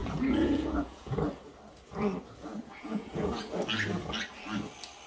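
Newborn piglets giving repeated short squeals and grunts while being held and handled.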